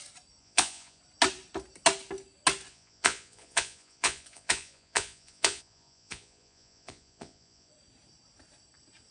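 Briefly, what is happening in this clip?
Knife chopping on a cutting board.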